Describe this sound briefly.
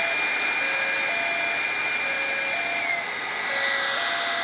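Heat gun blowing steadily with a high whine that drops and rises in pitch a couple of times.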